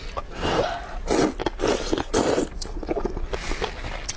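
Close-up mouth sounds of eating saucy rice noodles: wet slurping and chewing in a run of short bursts, then lighter clicking chews near the end.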